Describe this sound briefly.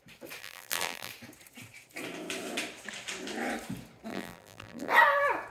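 Australian Shepherd puppy vocalising in short bursts amid scuffling and clicking.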